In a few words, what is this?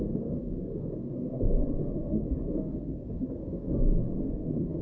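bait feeder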